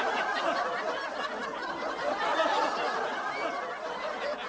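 A crowd of people laughing together, many voices overlapping, fading away near the end.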